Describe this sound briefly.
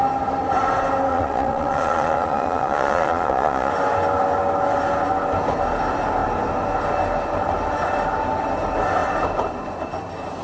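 Hankai Tramway Type 351 tram with nose-suspended traction motors, heard from on board.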